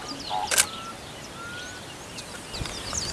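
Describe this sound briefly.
Wild birds calling.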